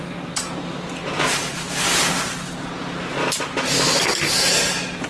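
Close-miked eating and handling noises: a few sharp clicks and several short rustling swells.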